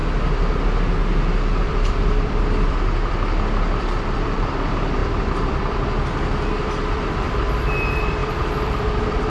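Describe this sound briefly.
City street traffic: a steady wash of passing car and bus engines and tyre noise.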